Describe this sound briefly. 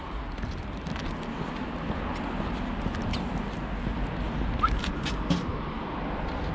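Shop door latch clicking and the door opening.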